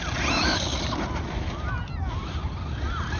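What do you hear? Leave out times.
Electric motor of a brushless radio-controlled Traxxas Slash 2WD truck whining in short rising and falling bursts as the throttle is worked, over a steady rushing noise and low rumble.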